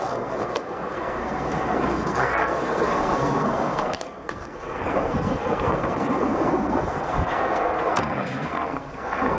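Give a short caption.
Skateboard wheels rolling steadily on asphalt, with a few sharp clacks of the board now and then.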